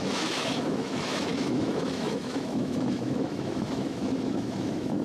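Wind buffeting the microphone of a camera moving downhill, a steady low rumble, over skis hissing and scraping across packed snow in surges, the strongest about half a second in.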